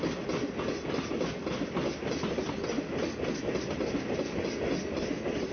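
Freight train's wheels clattering over rail joints at close range in a rapid, steady clickety-clack with a rumble underneath.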